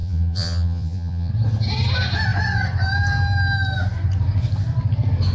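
A rooster crowing once, one call of about two seconds that ends on a long held note, over a steady low hum. A shorter call follows near the end.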